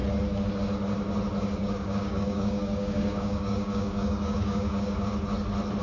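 Steady hum of a running motor: an even low drone with a fainter higher tone above it, unchanging throughout.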